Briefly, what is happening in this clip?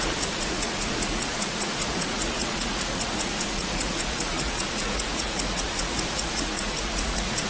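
Mechanical watch movement ticking: the escapement beats in a rapid, even rhythm, faintly.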